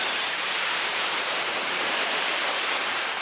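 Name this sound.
waves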